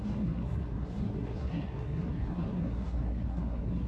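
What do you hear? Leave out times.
Cabin noise of a Vienna U-Bahn Type V metro car running on its line and pulling into a station: a steady low rumble of wheels on track.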